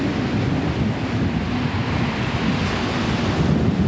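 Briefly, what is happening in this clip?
Small waves washing onto the shore.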